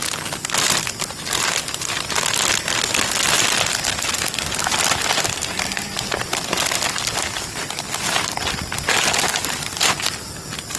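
A large clear plastic bag crinkling and rustling as gloved hands handle it and pull it down over a potted cutting. The crackles come in irregular bursts, louder about half a second in, around three seconds in and around nine seconds in.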